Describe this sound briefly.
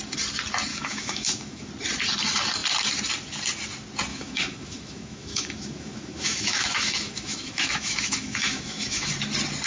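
Origami paper being folded and creased by hand: faint, irregular crackles and rustles in short clusters, with brief pauses between folds.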